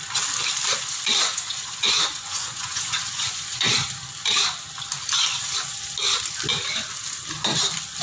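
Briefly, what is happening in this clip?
A spatula scraping and clacking against a wok in repeated, irregular strokes, over a steady high sizzle of egg, sausage and mustard greens frying in hot oil.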